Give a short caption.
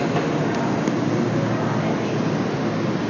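Steady low rumble of a large indoor arena.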